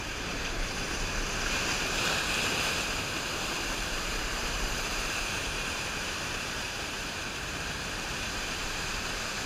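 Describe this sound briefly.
Ocean surf washing over shoreline rocks.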